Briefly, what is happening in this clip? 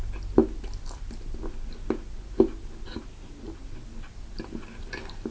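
Close-up chewing of a moist, dark piece of edible clay: repeated soft bites and chews, each a short crunch.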